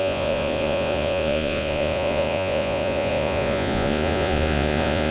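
Diesel air heater running, its blower fan spinning smoothly with a steady hum and a constant tone, free of rubbing now that the plastic it caught on has been trimmed back.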